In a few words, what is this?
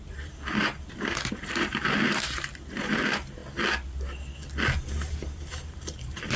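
snack packet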